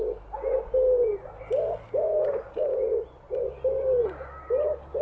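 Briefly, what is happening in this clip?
Feral pigeons (rock doves) cooing.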